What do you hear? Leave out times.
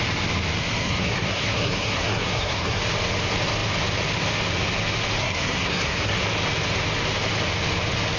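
Claas Lexion 595 combine harvester running steadily while harvesting corn, heard from the cab.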